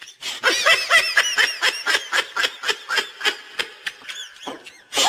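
High-pitched giggling: rapid bursts of laughter, several a second, breaking off briefly and starting again just before the end.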